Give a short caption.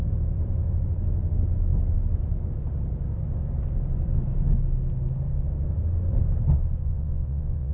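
Inside a diesel passenger train under way: steady low engine and wheel rumble.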